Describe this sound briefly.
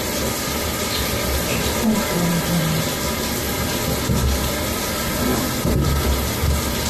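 Handheld shower sprayer running steadily, spraying water onto a wet dog's coat in a tiled tub, with a few dull low thumps.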